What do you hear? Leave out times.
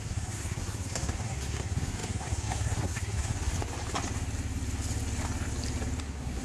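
Jeep Wrangler TJ's engine running steadily at low revs as it crawls over creek-bed rocks, with its mud-terrain tyres crunching and clicking on loose stones.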